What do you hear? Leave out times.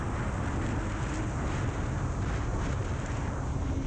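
Engine of an off-road vehicle running under way, with a constant rush of wind and travel noise.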